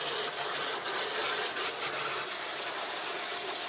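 Shakti S3 high-pressure car washer running while its jet sprays water into a car's wheel arch and along the side panels: a steady motor hum under the loud hiss and spatter of the spray on metal and tyre.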